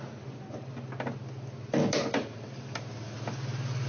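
A quick cluster of three or so sharp plastic clicks and snaps about two seconds in, as a BMW E46 kidney grille, its clips broken and glued, is pried out of the bonnet with a screwdriver. A steady low hum runs underneath.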